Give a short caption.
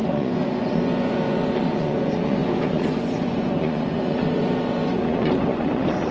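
Yanmar mini excavator's diesel engine running steadily at working throttle, heard close up from the operator's seat while the machine works its hydraulics.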